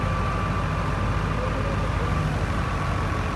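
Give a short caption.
NH Ghazi tractor's diesel engine running steadily under load, driving a wheat thresher, with the thresher's steady hum and a faint high whine over the engine's low drone.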